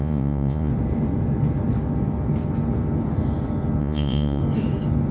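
Steady low rumble and hum of an InterCity 225 train running at speed, heard from inside a passenger coach, with a few faint clicks.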